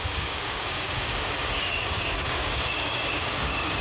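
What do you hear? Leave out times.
Mizushima Rinkai Railway KiHa 37 diesel railcar approaching along the platform, its rumble growing slowly louder as it nears.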